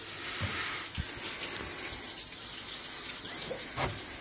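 Water running steadily in the background as an even hiss, with a few faint knocks.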